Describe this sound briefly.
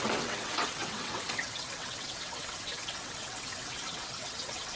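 Water running steadily from an aquaponics system's PVC inlet pipe and splashing into the grow bed.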